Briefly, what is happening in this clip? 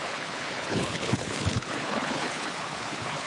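Stream water rushing steadily over rocks in a narrow rock ravine.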